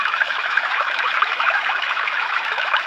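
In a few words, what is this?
stream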